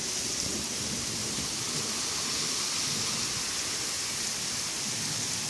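Heavy downpour: a steady, dense hiss of rain pouring onto a flooded street.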